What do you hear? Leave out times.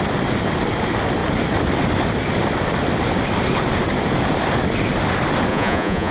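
Steady rush of wind over the microphone of a camera mounted on a Parrot Disco fixed-wing drone gliding with its motor off.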